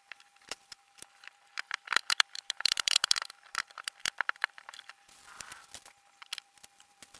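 Flat-pack particleboard furniture being handled and assembled: a quick series of light clicks and knocks, densest about two and a half to three and a half seconds in, with a faint steady thin tone underneath.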